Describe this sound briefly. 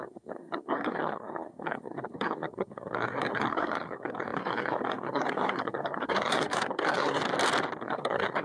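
Wind buffeting the microphone outdoors.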